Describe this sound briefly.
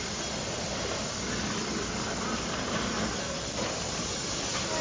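Shay-type geared steam locomotive of the Alishan Forest Railway running.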